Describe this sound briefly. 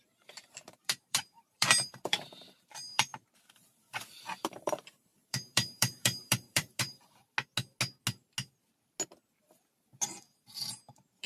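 Hammer tapping an iron cutter blade into its wooden handle.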